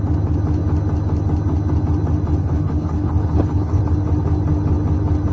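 Bauknecht WAP9988 front-loading washing machine with its drum turning fast: a steady low motor hum with a steady whine over it.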